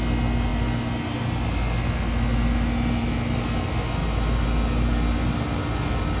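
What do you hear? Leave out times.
2004 Goodman 12 SEER 3.5-ton heat pump outdoor unit running steadily during its defrost cycle: a constant hum over an even running noise, with no sudden changes.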